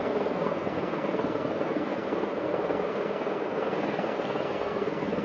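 Helicopter's main rotor and engine running steadily, a constant fast chopping beat.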